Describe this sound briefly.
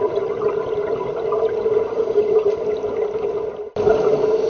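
Underwater sound as picked up through a camera's housing: a steady, muffled hum over water noise.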